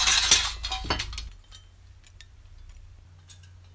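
Rusty sheet-metal locomotive parts clinking and clattering against each other as they are handled, loudest in about the first second and a half, then only a few faint ticks.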